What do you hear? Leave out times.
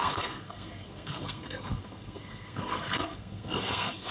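Cardboard box being opened by hand, its flap and lid lifted off.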